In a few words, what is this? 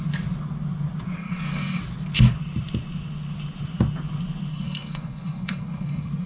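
lighter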